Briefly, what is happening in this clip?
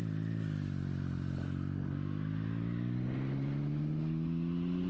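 Motorcycle engine pulling away and accelerating, heard from the rider's seat.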